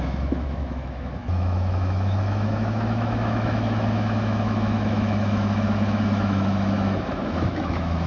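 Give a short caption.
Komatsu crawler bulldozer's diesel engine running under load as it pushes rocks, its pitch stepping up and down.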